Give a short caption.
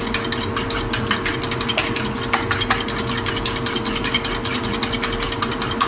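Eggs being beaten by hand in a small ceramic bowl.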